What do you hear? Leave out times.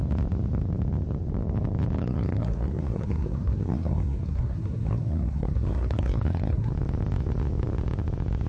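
Distant roar of an Atlas V 511 rocket climbing after lift-off, from its RD-180 first-stage engine and single solid rocket booster. It is a loud, steady, deep rumble laced with crackling.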